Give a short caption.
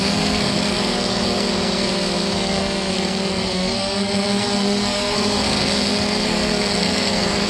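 Brushless motors and propellers of an FPV quadcopter in flight, heard close up from the camera on board: a steady whine whose pitch drifts up and down with the throttle, over a constant hiss.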